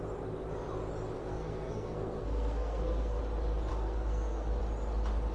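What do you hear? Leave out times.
Birds chirping over a steady hum.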